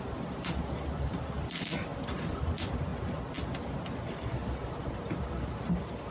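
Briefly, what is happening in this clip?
Hands working fishing line over sphagnum moss and hooking it onto a plastic grid mounting board: a handful of sharp, irregular clicks of line and plastic, with light rustling of moss between them.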